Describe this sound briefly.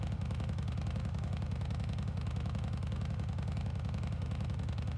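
2008 Big Dog K9's fuel-injected 117 cubic inch S&S V-twin idling steadily through its SuperTrapp exhaust, with an even pulse.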